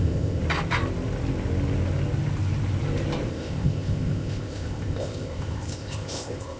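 Chicken livers and gizzards simmering in adobo sauce in an aluminium wok: a steady low rumble with soft bubbling, and two faint ticks about half a second in.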